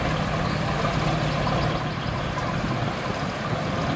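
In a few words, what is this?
diesel locomotive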